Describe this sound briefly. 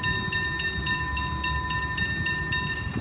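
Level-crossing hybrid bell ringing in rapid repeated strokes over a low rumble.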